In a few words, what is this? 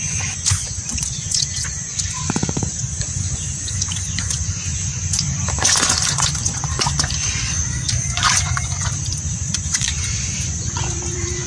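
fish splashing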